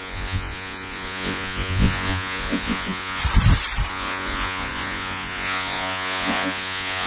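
Water spraying in a fine mist, a steady hiss, with a few low thumps in the first half.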